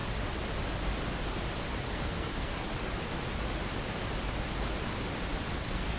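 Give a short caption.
Steady hiss with a low hum underneath: the recording's microphone background noise, with nothing else standing out.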